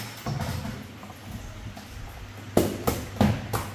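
A loud knock right at the start, then a run of sharp knocks of hard objects, about three a second, in the second half.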